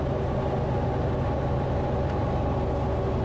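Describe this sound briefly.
Semi-truck cab interior at highway cruising speed.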